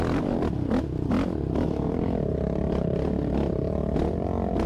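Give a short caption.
Sport quad engines, among them a Yamaha Raptor 700R's big single-cylinder four-stroke, running hard along a sandy dirt trail, the pitch rising and falling with the throttle. Constant clatter and scraping of dirt and debris and wind buffeting on an onboard camera mic ride over the engine sound.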